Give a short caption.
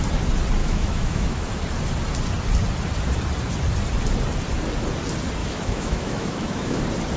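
Steady rain with low rolling thunder.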